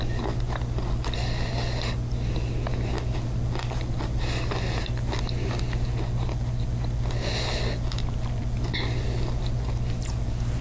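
Close-miked chewing of broken pieces of Mexican clay pot, with sharp crisp crunches scattered throughout, over a low steady hum.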